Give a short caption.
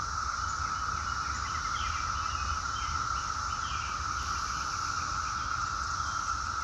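A chorus of periodical cicadas singing: a steady, unbroken drone held at one pitch, with no rise or fall in level.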